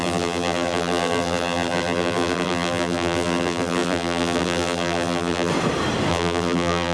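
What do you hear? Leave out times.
Florida East Coast freight train's cars passing at speed: a loud, steady rumble of steel wheels on the rails, with a high, wavering wheel squeal over it.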